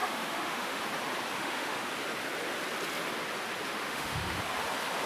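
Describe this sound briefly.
A swollen, muddy river rushing over rocks in rapids, a steady hiss of fast water.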